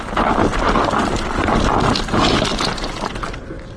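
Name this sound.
crunching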